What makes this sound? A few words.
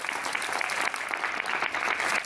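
applause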